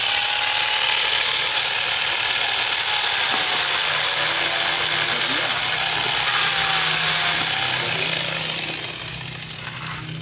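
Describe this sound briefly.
Chainsaw cutting into the wood of a large bonsai trunk.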